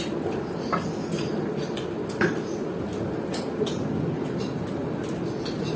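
Two people eating with their hands: chewing and mouth sounds, fingers tearing luchi and chicken and dipping into curry, with many small clicks and a few sharper knocks against the plates, over a steady low background noise.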